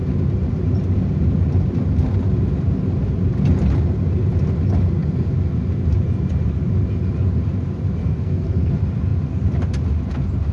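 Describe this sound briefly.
Cabin noise inside a Proton Wira 1.6 automatic sedan on the move: a steady low rumble of its four-cylinder engine and tyres on a rough, narrow lane.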